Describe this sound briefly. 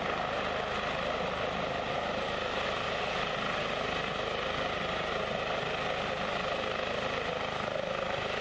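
Airbus H145 twin-turbine helicopter hovering: a steady, loud rotor and engine noise with a constant whine running through it, unchanging in pitch and level.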